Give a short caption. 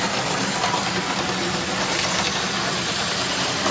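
00 gauge model electric locomotive running slowly along the track: a low steady hum from its small motor, with a few faint clicks.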